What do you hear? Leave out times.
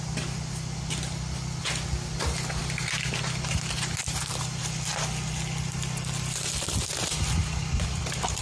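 Scattered clicks and knocks from an aerosol can of engine conditioner being handled and its cap taken off.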